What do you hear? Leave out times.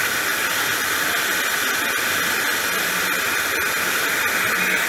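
Handheld MAP gas torch burning with a steady hiss while its flame heats a 304 stainless steel rod for bending.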